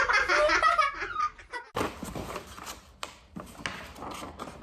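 Children laughing and squealing for about a second and a half, then quieter scattered clicks and rustling.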